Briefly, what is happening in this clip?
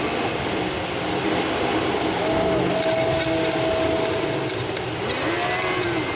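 Steady road and engine noise from inside a moving car, played back sped up.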